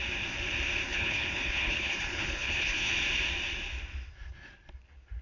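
Skis hissing and scraping over groomed snow, with wind rushing over the camera microphone, during a fast downhill run. The loud hiss dies away about three and a half seconds in.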